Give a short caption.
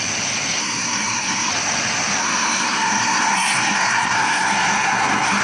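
A road vehicle approaching.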